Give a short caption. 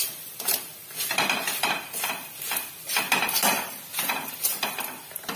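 A steel spoon and a wooden spatula scraping and tapping irregularly against a nonstick frying pan as an egg-coated paratha is pushed around, spun and turned, over a light sizzle of oil.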